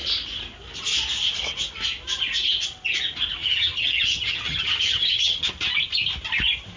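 Small birds chirping, many short high chirps overlapping in a busy chatter that thins out near the end.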